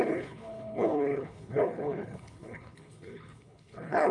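Dogs play-fighting, German Shepherds wrestling with a husky-type dog. They growl and bark in short bursts, about four of them, with a lull around three seconds in before a loud burst near the end.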